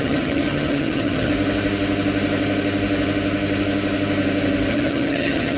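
Room tone: a steady, unchanging electrical hum with a faint hiss.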